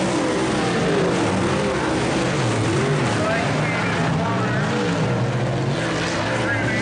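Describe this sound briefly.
Several dirt late model race cars running hard around a dirt oval, their V8 engines rising and falling in pitch as they power through the turns and pass by.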